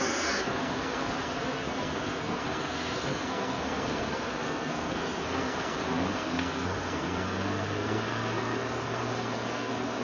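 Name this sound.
engine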